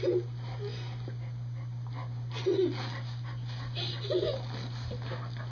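Two golden retrievers play-fighting at close quarters over a tennis ball, giving three short vocal sounds about a second and a half apart. The loudest comes about two and a half seconds in, over a steady low hum.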